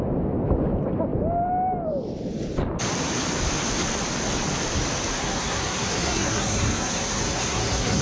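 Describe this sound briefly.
Whitewater rapids rushing around a kayak, picked up by a camera on the boat.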